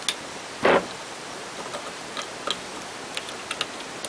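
Clicks and taps of an Allen key working the screws of a rifle scope mount, with one louder knock about a second in and a scatter of small ticks after it.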